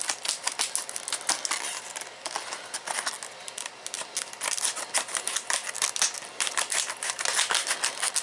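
Small scissors snipping repeatedly through a stiff plastic clamshell package. A rapid, uneven run of sharp clicks and plastic crackling.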